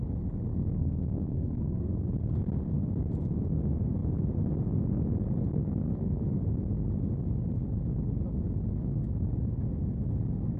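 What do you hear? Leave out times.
Airbus A320 cabin noise on landing: a steady engine and airflow noise heard from inside the cabin.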